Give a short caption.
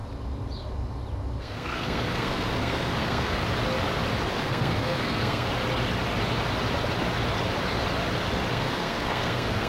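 Outdoor canyon ambience in three cuts: a steady hiss with a few faint bird calls.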